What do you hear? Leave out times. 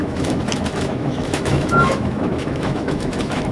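Steady rumble and clatter of a passenger coach rolling on the rails, with clicks from the wheels.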